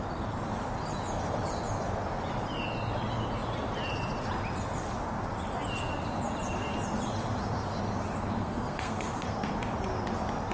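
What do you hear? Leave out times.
Wild birds chirping and whistling over a steady outdoor background hiss.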